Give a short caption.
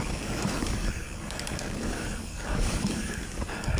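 Commencal mountain bike descending a rough trail.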